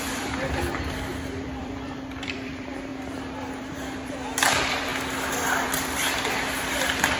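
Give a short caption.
Ice hockey play: sharp clacks of sticks and puck.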